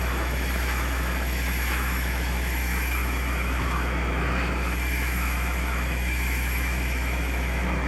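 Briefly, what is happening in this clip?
Compact soil vacuum excavator running steadily with a loud low hum, air rushing into the rigid suction pipe as loose soil is sucked out of a hole around tree roots.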